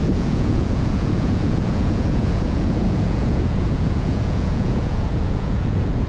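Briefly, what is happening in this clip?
A car driving at steady speed: constant road and wind noise with wind buffeting the microphone.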